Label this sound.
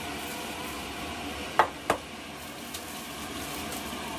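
mixing bowl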